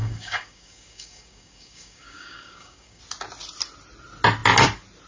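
Small craft scissors snipping a strip of stamped cardstock: a quick cluster of sharp snips about four seconds in. Fainter paper handling comes before it.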